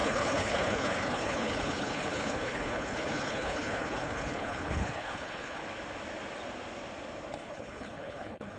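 Twin GE90 jet engines of a Singapore Airlines Boeing 777-300ER running as it taxis past: a steady rush of jet noise with a high whine, gradually fading as the aircraft moves away. Two short low thumps come about halfway through and near the end.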